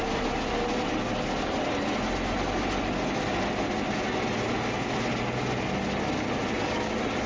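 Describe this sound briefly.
Irisbus Crossway 12 LE bus heard from inside the passenger cabin as it drives off: engine running steadily under a constant rumble of road and body noise.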